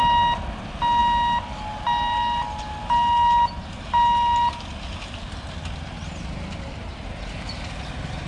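Level-crossing warning buzzer beeping five times, about once a second, while the gate's boom barriers lift. A steady low rumble of waiting motorbikes and auto-rickshaws runs under it and carries on after the beeps stop.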